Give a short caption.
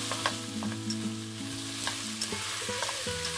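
Goat ribs with lemongrass, ginger and shallots sizzling in hot oil in a pot as they are stirred with wooden chopsticks: a steady sizzle with occasional clicks of the chopsticks against the pot.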